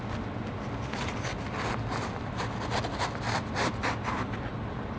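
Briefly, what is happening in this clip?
A knife scraping excess fiber glass insulation off the foil facing of duct board, with the fibres tearing away in a series of short, scratchy strokes.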